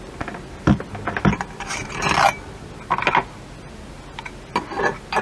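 Handling noises: a few light knocks and a rubbing scrape, then a sharp clack about halfway through, followed by small clicks. These come from a toothed circular saw blade being lifted out of a wooden drawer and laid on the machine's wooden top.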